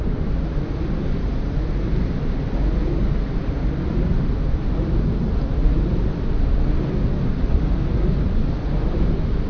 Zhunan Township, Miaoli County - Wind Turbines
wind, forest, Wind Turbines, Binaural recordings, Sony PCM D100+ Soundman OKM II